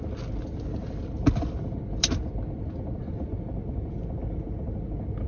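Steady low rumble of a car heard from inside its cabin, with two short sharp clicks about a second and a half and just over two seconds in.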